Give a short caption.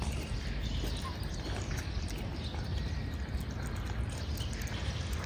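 Stray cats eating wet food close to the microphone: soft, irregular chewing and smacking clicks over a low, steady outdoor rumble.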